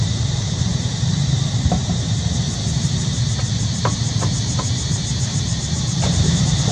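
A steady, high-pitched insect chorus with a fast pulsing shimmer, over a low steady hum, with a few faint short chirps scattered through it.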